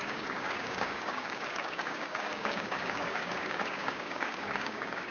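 A large audience applauding, many hands clapping together, the clapping tapering off near the end.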